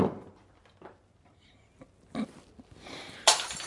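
A Glencairn whisky glass knocked over onto a wooden bar top: a sharp glassy clunk at the start, then a few small knocks. About three and a half seconds in comes a second sudden sharp crash with a rushing tail.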